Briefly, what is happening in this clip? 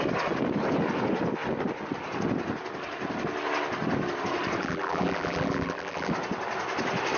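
Engine of an ELA gyroplane droning steadily in slow flight overhead, while gusty wind buffets the microphone.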